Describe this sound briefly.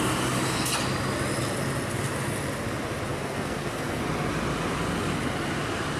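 Tour coach passing close by on a bend, its diesel engine running steadily under tyre and road noise.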